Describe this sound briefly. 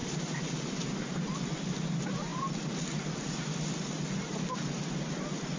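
Backyard hens clucking softly in short, scattered calls while they forage in straw.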